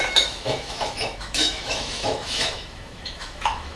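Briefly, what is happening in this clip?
Knives and forks clinking against ceramic plates as chicken is cut and eaten: a run of irregular sharp clinks, some ringing briefly.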